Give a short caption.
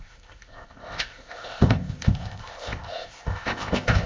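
Clinks and knocks of hand tools and engine parts being handled during engine assembly.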